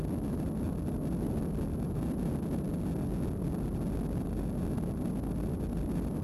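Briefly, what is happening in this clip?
Steady low rumble inside a Boeing 737-800 cabin over the wing as the airliner taxis, its CFM56-7B engines running at taxi thrust.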